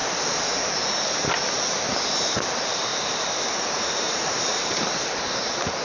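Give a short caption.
Steady outdoor background hiss.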